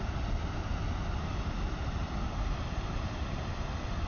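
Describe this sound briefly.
Water rushing steadily over a low weir, an even noise heaviest in the low rumble.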